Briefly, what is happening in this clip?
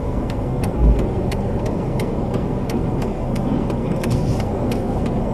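Car driving, heard from inside the cabin.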